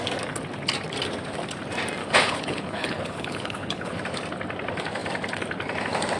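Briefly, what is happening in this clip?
Handling noise while small fish are unhooked from a sabiki rig: a few sharp knocks and taps over steady background noise.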